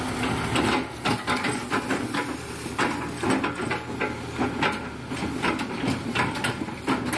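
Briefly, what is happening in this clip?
Kato HD512E crawler excavator's diesel engine running steadily under working load, with frequent knocks and clanks as the bucket digs and shapes a mud pond bank.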